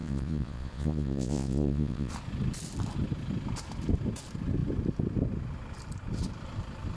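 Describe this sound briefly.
Wind buffeting the microphone in irregular gusts, with scattered light clicks and crunches as the camera is carried around on gravel.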